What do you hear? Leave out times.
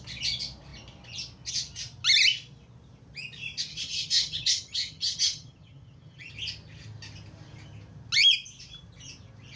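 Cockatiel calling.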